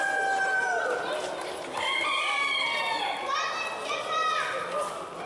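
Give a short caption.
Roosters crowing.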